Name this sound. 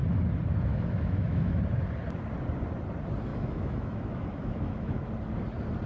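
wind noise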